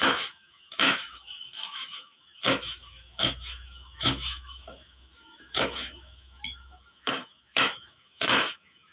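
Kitchen knife chopping bird's eye chilies on a plastic cutting board: about a dozen sharp knocks at an uneven pace, a couple of them in quick pairs near the end.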